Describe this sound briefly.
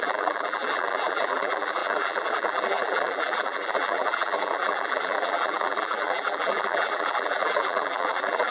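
A row of Rubro Strong Salute 36-shot titanium salute cakes firing together: a dense, unbroken barrage of loud bangs and crackling that merges into one continuous rumble.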